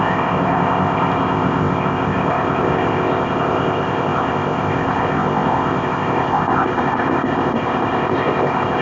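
Steady outdoor background rumble, with a short run of irregular splashes about six to seven and a half seconds in as mute swans flap and chase across the water.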